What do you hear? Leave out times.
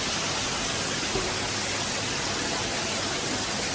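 Water churning in a tub crowded with koi, a steady rushing hiss.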